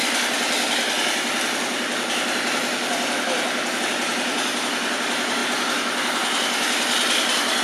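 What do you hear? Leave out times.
Steady outdoor background noise: an even rushing hiss with a faint low hum underneath, unbroken and unchanging in level.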